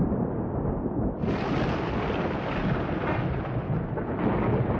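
Loud rolling thunder, a continuous rumble that turns brighter and harsher about one and a half seconds in.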